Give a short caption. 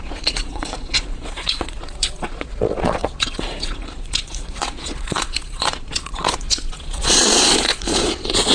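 Close-miked biting and chewing of a pan-fried Chinese vegetable pocket (cai hezi) with a crisp crust: a steady run of small crunches and mouth clicks.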